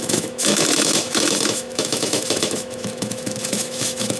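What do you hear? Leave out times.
Kitchen handling sounds.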